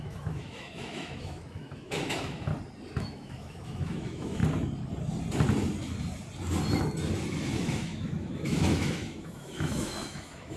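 New York City subway car running at speed through a tunnel, heard from inside the car: a steady rumble of wheels on rails broken by irregular clacks and bangs every second or so.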